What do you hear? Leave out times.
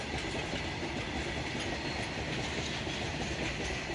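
A long Indian Railways freight train of open-top wagons passing close by, its wheels rumbling and clattering over the rail joints in a steady stream of knocks.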